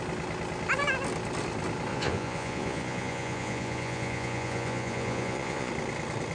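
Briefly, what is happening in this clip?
Tractor engine idling steadily while the trolley's hydraulic tipping jack works.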